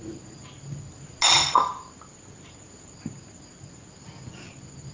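A steel spoon clinks once against a dish about one and a half seconds in, with a short ring and a lighter tap just after. Otherwise near silence.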